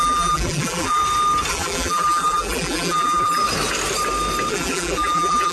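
JCB backhoe loader on the move, its diesel engine running under a reversing alarm that beeps six times at one steady pitch, about once a second.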